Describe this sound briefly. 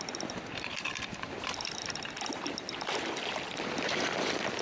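Water splashing and sloshing, with many irregular sharp splashes, as a freshly hooked trout thrashes at the surface while it is played in.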